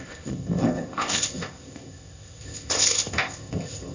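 Ratchet wrench clicking in short, irregular runs as the power brake booster's mounting nuts are tightened against the firewall.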